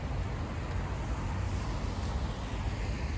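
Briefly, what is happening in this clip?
City street ambience: a steady low rumble of road traffic, with a few faint sharp ticks.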